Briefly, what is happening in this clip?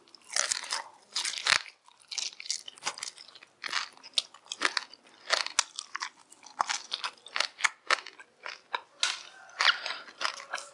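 Close-miked chewing and crunching of crispy fried meat and bone: a rapid, irregular run of sharp crunches.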